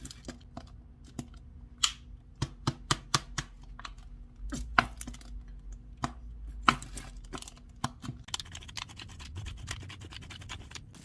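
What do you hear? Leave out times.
Food-prep handling sounds.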